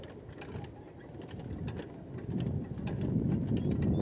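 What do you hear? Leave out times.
Cottonseed oil mill machinery running, with frequent short clicks and clanks over an uneven rumble, mixed with people talking.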